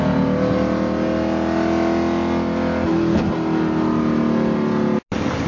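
Drift car's engine running hard, heard from inside the cabin, its pitch climbing slowly and then changing about three seconds in and easing down. It cuts off abruptly about five seconds in, replaced by a rougher, noisier background.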